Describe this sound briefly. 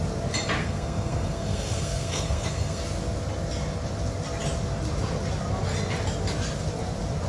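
Food sizzling steadily on a teppanyaki griddle, with scattered sharp metal clinks, like spatulas striking the hot plate.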